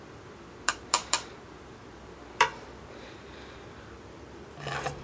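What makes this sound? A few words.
pouring water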